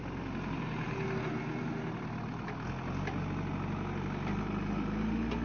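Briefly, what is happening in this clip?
Diesel engine of a JCB 3DX backhoe loader running as the machine works with its front loader bucket.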